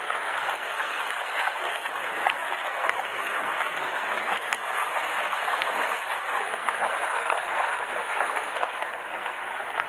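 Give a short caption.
Small sea waves washing and lapping against a rocky shore: a steady rushing, splashing wash.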